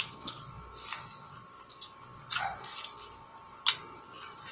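Eating boiled sweet corn off the cob: a handful of short, sharp, crisp clicks at uneven intervals as kernels are bitten off and chewed.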